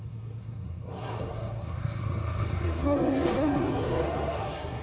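Canadian National diesel locomotive leading a freight train past at close range, engine rumbling low, its air horn sounding a chord from about a second in. The horn drops in pitch as the locomotive goes by about three seconds in, and the sound is loudest just as it passes.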